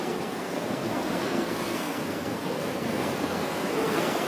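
Sea water sloshing and lapping against the rock walls at the mouth of a sea cave.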